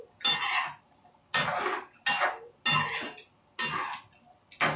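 A spoon scraping and clinking against a frying pan as chicken curry is stirred, about six separate strokes roughly a second apart.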